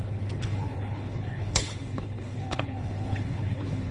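A plastic fork clicking against a clear plastic takeaway container while noodles are twirled, with one sharp click a little under two seconds in and a few lighter ticks, over a steady low room hum.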